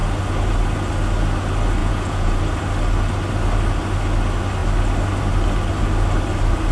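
Steady low hum with an even hiss behind it: background room noise with no speech and no distinct events.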